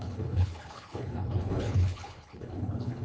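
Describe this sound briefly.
Panasonic NA-F140B6 top-loading washing machine in its gentle rinse agitation.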